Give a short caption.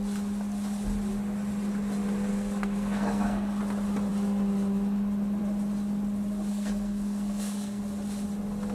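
Trolleybus running, heard from inside: a steady deep hum from its electrical equipment.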